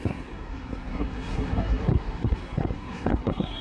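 Low rumble with scattered soft knocks and clicks: handling and wind noise on a handheld phone's microphone as it is moved about.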